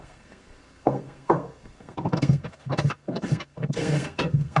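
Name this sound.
cordless drill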